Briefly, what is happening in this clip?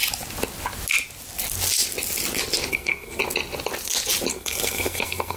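Close-miked chewing of a soft strawberry cream dessert: a steady run of many small mouth clicks with no pauses longer than a moment.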